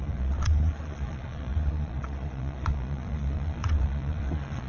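A flat screwdriver clicks against the steel wire retaining ring and plastic housing as the ring is worked into its slot to hold a new bushing on a Stihl trimmer shaft. There are a few sharp clicks, the loudest about a second in, over a low rumble.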